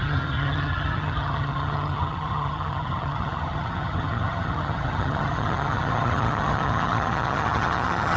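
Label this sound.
siren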